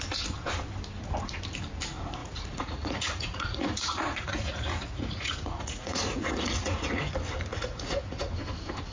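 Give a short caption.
A person eating close to the microphone: wet chewing and biting, with chopsticks clicking against a ceramic bowl. It comes as many small irregular clicks and crackles.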